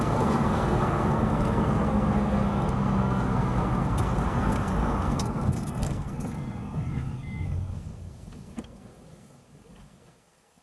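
Car driving, heard from inside: steady engine and road noise that fades as the car slows down and stops, dying away about nine and a half seconds in.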